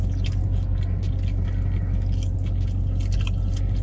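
A person chewing and biting into fried chicken, with many small wet mouth clicks and smacks, over a steady low hum inside a car.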